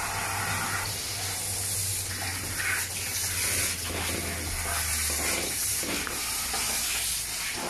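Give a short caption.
Water hissing steadily from a grooming bath's hand-held shower hose as it sprays onto a small dog's coat.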